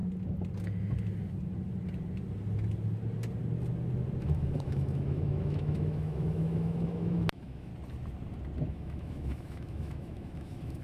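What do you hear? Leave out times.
Car engine and road noise heard from inside the cabin while driving, a steady hum with the engine note climbing in pitch a few times as the car accelerates. The sound changes abruptly a few times as the clips cut.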